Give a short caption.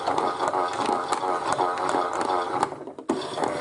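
Chad Valley toy washing machine running, its small motor and plastic gears turning the drum with a rattle.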